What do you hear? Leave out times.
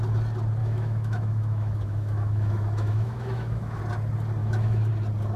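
1971 International Harvester Scout II's AMC 232 inline-six engine running steadily while the truck is driven, heard from inside the cab.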